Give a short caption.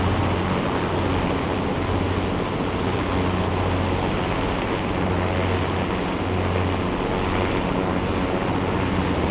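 Sikorsky S-58T helicopter running steadily, a continuous turbine-and-rotor drone with a low hum, heard from the top of the tower.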